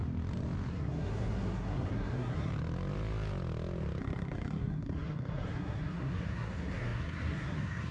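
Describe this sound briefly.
Racing ATV engines revving hard and running under load as quads climb a steep dirt hill, the pitch rising and falling again and again as the riders work the throttle.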